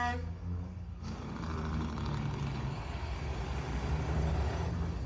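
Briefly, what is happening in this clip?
Semi-truck horns blowing as trucks pass.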